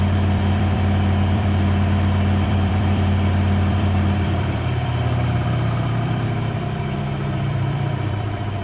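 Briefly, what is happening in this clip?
Zanussi ZWF844B3PW front-loading washing machine spinning its drum.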